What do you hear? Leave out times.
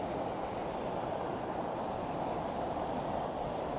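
Rocky mountain stream rushing over boulders in white-water rapids.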